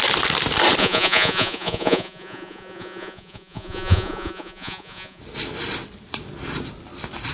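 Magic: The Gathering booster pack wrapper being torn open and crinkled for about two and a half seconds, then faint soft sliding and flicking as the cards are taken out and leafed through.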